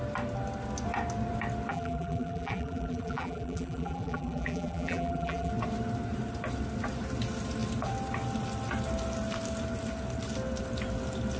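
Food sizzling in a frying pan while being stirred with a metal utensil: irregular clanks against the pan, some leaving a brief ring, most of them in the first half.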